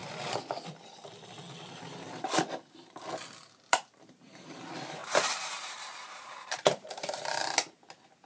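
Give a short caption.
A small plastic toy being handled on a wooden tabletop: irregular clicks, taps and scraping rattles.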